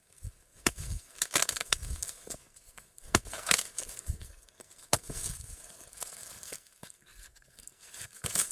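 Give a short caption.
A machete striking and scraping a piece of wood, in irregular sharp knocks, with rustling and crackling of dry leaf litter.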